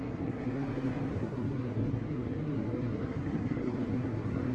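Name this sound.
road traffic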